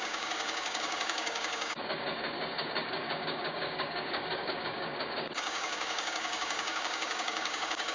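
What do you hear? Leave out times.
8mm film projector running: a steady, rapid mechanical clatter of the film transport and shutter.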